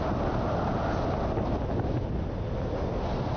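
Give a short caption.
Steady wind and road noise from a car driving, rushing and heavy in the low end, with wind buffeting the microphone.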